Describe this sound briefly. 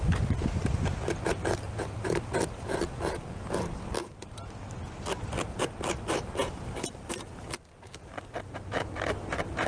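Beaver gnawing into the trunk of a felled tree with its incisors.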